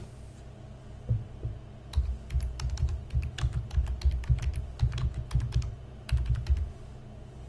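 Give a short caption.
Typing on a computer keyboard.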